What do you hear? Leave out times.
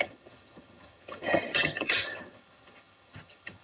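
Pliers and small metal parts clicking and rattling against a snowmobile's chain case.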